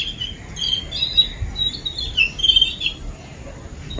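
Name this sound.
babbler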